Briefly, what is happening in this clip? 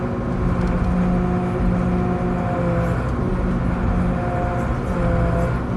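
Volvo TD61ACE diesel engine of an Åkerman H7Mc wheel excavator running steadily, heard from inside the cab, its note dipping and rising slightly a few times as the boom and bucket are worked.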